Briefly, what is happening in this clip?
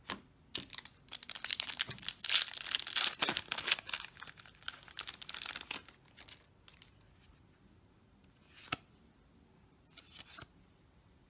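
Paper trading cards being flipped through and shuffled by hand.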